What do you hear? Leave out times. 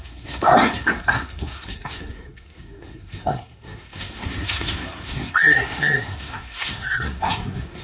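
Puppies at play giving short whimpers and yips.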